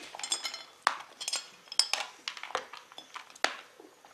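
Cutlery and serving spoons clinking against plates and dishes as food is served and eaten at a dinner table: an irregular scatter of sharp clinks.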